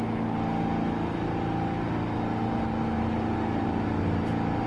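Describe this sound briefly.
New York City subway train running with a continuous rumble of wheels on rail.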